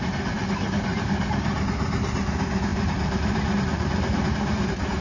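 Steam traction engine working under load as it pulls a plow, a steady running sound with steam hissing from it.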